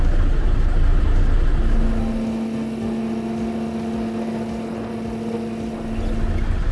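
Airboat's 200-horsepower engine and propeller running under way: a loud, steady noise with a low rumble that eases slightly about two seconds in, leaving a steady hum.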